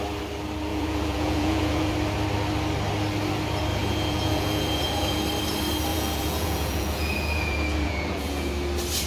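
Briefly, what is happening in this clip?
Metrolink commuter train's bilevel coaches rolling past with a low rumble.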